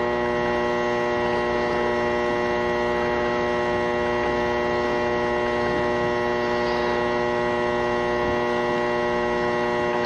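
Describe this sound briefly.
Steady electrical mains hum with many fixed tones, unchanging throughout.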